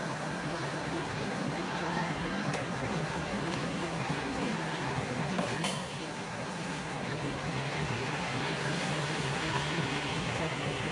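Budd Rail Diesel Car passing close by: the steady running of its underfloor diesel engines mixed with its wheels rolling on the rails. There is one sharp click about six seconds in.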